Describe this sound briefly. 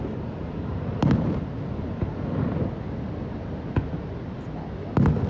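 Aerial fireworks going off.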